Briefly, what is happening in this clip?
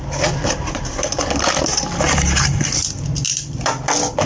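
Cardboard Beyblade toy box being handled and opened by hand.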